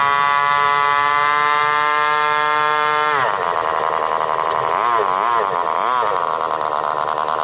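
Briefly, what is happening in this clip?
Small RC boat engine running hard, its pitch rising and falling with the throttle.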